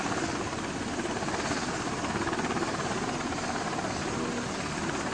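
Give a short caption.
Helicopter running: a steady, rapid flutter of rotor and engine noise.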